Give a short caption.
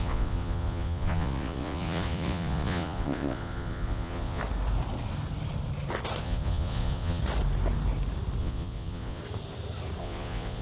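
Cucumber vines being handled for picking: leaves rustle, with scattered light clicks and knocks as the fruit is pulled from the plant.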